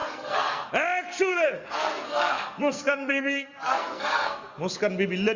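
A man preaching through a public-address system, shouting and drawing out his phrases in long, half-sung calls with short breaks between them.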